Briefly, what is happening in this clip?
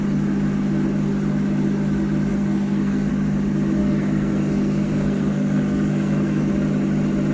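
Aquarium pump humming steadily, with a low mains-like drone under a constant hiss of water and air bubbling.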